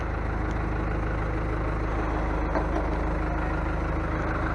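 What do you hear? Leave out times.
Heavy diesel engine idling steadily.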